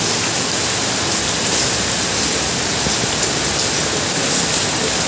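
Steady rain falling on a wet gravel yard and puddles, with a few individual drops ticking nearby.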